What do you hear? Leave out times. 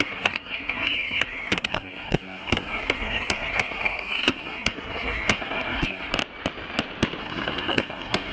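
Fireworks display: a rapid, unbroken string of bangs and crackles from shells bursting overhead.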